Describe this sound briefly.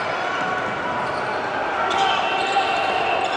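Live basketball in an indoor gym: a basketball bouncing on the hardwood court, with shouting voices of players and spectators echoing in the hall throughout.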